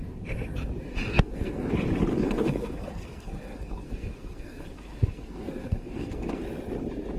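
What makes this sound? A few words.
sea waves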